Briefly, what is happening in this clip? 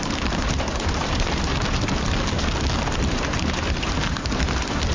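Steady rushing hiss of water sprays and the sea splashing along the hull of a pole-and-line tuna boat, with a low rumble underneath.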